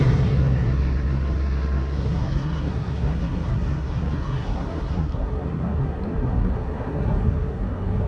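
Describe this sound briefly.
Road traffic with a steady rush of wind and street noise.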